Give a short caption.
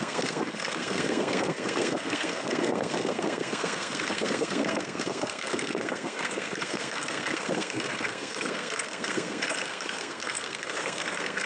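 Choppy water splashing and slapping against a small inflatable boat, with wind buffeting the microphone.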